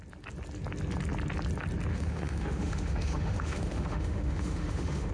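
Fish soup boiling in a pan, the broth bubbling with a low rumble and many small pops. It grows louder about half a second in.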